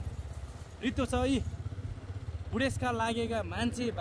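Speech in two short bursts over the steady low rumble of a motorcycle running along the road.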